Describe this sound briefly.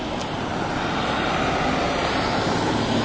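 A passing vehicle.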